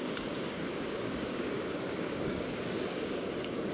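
Steady rushing of water pouring over a spillway, with a faint tick or two.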